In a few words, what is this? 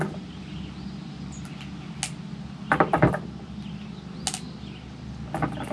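clicks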